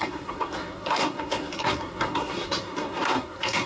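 A string of light plastic clicks and knocks, irregularly spaced, from a Bosch Tassimo pod machine being handled as its top lid is worked open and pressed shut.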